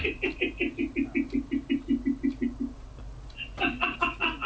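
A man laughing hard in quick repeated 'ha' pulses, about seven a second, that trail off a little before the middle, then a fresh burst of laughter starting up again.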